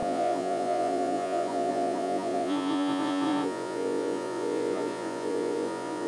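MakerBot dual-extruder 3D printer's stepper motors whining in steady pitched tones that change with each move as it prints a two-color part. About two and a half seconds in, a different, higher set of tones for about a second as the platform moves the part from one nozzle to the other, then short alternating tones of back-and-forth moves.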